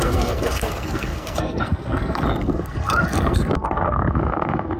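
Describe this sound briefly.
Sea water heard on a camera microphone as it goes under the surface.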